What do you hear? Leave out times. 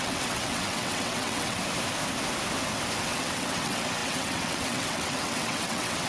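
Small waterfall cascading over boulders into a shallow pool: a steady, even rush of falling water with no change.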